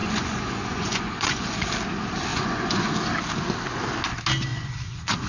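Skateboard wheels rolling over concrete, a steady grinding rumble, with three sharp clacks of the board. The rolling fades over the last couple of seconds.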